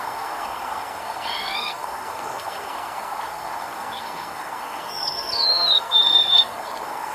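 A songbird's clear whistled phrase about four and a half seconds in: a high note sliding downward, then a steady lower note held for about a second. A brief call note comes earlier, about one and a half seconds in, over a steady background hiss.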